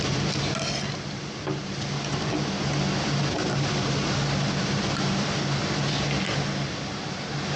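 Scattered small metal clicks and taps as a screwdriver works the presser-foot screw and the gathering foot is lifted off an industrial lockstitch sewing machine's presser bar, over a steady low hum.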